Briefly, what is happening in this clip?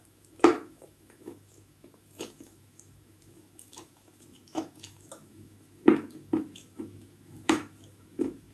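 Crunching bites and chewing of a dry bar of edible blue clay, faint and close.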